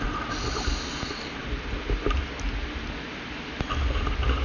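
Muffled underwater sound heard through an action camera's waterproof housing: a steady low rumble of water with a few faint scattered clicks and a brief high hiss about a second in.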